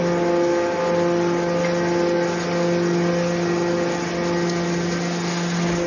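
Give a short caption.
Hydraulic metal compactor running, with a steady mechanical hum from its pump motor.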